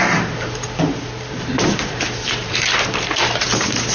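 Scattered light clicks and knocks in a quiet room. A loud, steady rushing noise cuts off about half a second in.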